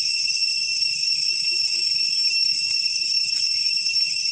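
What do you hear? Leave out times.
Steady high-pitched insect chorus, a continuous even whine that holds at the same pitch and level throughout.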